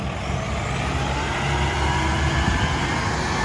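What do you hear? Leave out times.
Diesel engine of a 2012 Freightliner M2 106 grapple truck running as the truck drives slowly past. It gets louder as the truck turns toward and passes close by.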